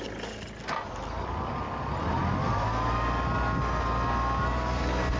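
Kubota B1820 compact tractor's diesel engine pulling a mouldboard plough through soil, rising in pitch and volume about two seconds in as it revs up, then running steadily. A click about a second in and a sharp knock near the end.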